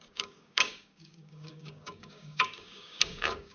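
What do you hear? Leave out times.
Irregular metallic clicks, knocks and scraping of hand tools and steel parts being handled while a small tractor's gearbox is worked on by hand.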